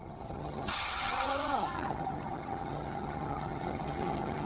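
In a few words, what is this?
truck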